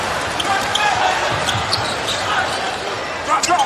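A basketball being dribbled on a hardwood arena court, short bounces over a steady murmur from the arena crowd.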